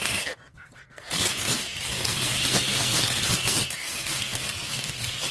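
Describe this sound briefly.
String trimmer running and cutting long grass, a steady whine with rapid ticking as the line strikes the stems.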